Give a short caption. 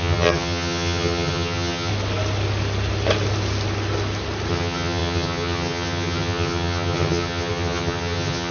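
Chopped drumsticks, onion, tomato and garlic frying in a clay pot, a steady gentle sizzle.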